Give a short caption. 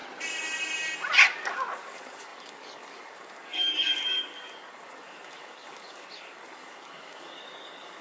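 Two domestic cats fighting.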